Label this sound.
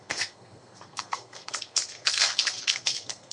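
card wrapper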